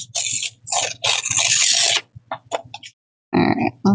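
Paper being handled, rustling and crinkling in short irregular bursts, with a longer burst about one and a half seconds in, over a faint low steady hum.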